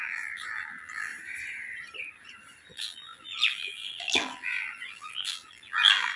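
Birds calling: a steady chatter for the first couple of seconds, then several loud, harsh crow caws.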